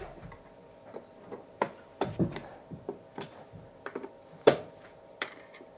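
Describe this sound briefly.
Scattered faint clicks and light metallic taps of a hand screwdriver working the adjusting screws of a floor outlet box, irregular.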